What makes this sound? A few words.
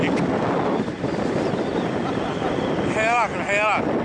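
wind noise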